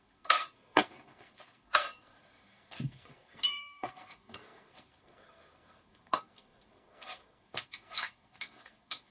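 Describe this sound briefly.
Sharp metallic taps of a claw hammer on a screwdriver held against the metal fan case of a Miele S2111 vacuum cleaner motor, driving the fan case off the motor.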